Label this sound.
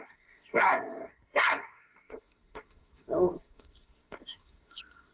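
dog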